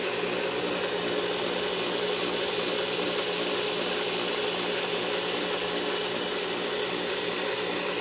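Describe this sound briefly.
Steady mechanical hum of a cable-driven servo arm's power-assist capstan spinning continuously, with micro servos working the cables wrapped around it. The hum holds an even pitch throughout, with no pauses or changes.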